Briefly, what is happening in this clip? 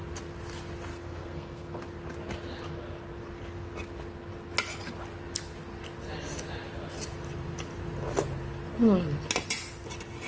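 Eating sounds: a spoon clicking and scraping against a plate and fingers working through rice, with scattered short clicks over a steady hum.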